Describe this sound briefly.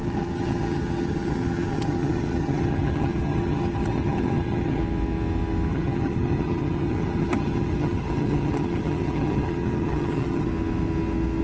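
Boeing 737-800 cabin noise: the steady drone of its CFM56-7B turbofan engines and the airflow, with a constant hum and a fainter higher tone over a wide rumble and hiss.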